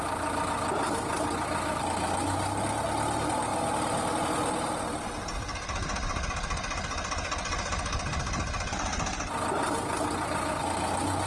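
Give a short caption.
Tractor engine idling and chugging, cut together from several takes with changes in tone.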